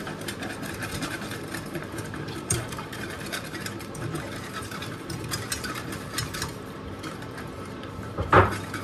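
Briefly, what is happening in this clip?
Kitchen clatter: glass and metal clinking.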